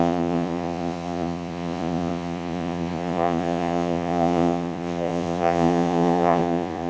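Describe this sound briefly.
A dog sled moving over packed snow: a continuous rumble and scrape of the runners.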